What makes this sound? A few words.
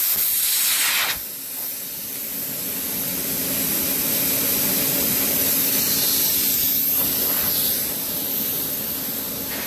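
plasma cutter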